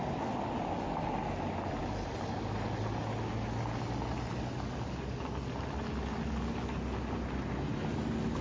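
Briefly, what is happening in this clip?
City road traffic running steadily.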